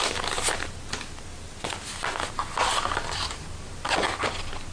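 Paper cards and envelopes being handled and shuffled: irregular rustling and crinkling with a few sharp taps and snaps.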